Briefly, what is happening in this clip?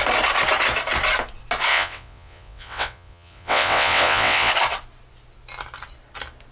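Baked tofu cubes being scraped off a baking pan.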